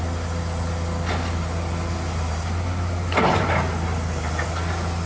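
Komatsu PC200-7 excavator's six-cylinder diesel engine running steadily under work while it smooths dirt, with one sharp clunk from the bucket and boom about three and a half seconds in.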